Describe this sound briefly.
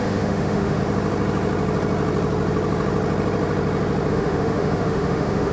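Ford Major tractor engine running steadily in low gear on a slow descent.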